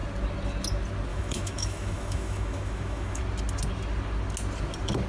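Scattered light metallic clicks and taps of a small precision screwdriver and tiny screws and brackets against an opened iPhone 7 Plus's frame during reassembly, the sharpest a little after four and a half seconds in, over a steady low hum.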